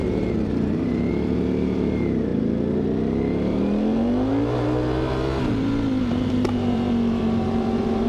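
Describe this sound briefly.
Ducati Panigale V4 engine heard from the rider's seat as the bike pulls away.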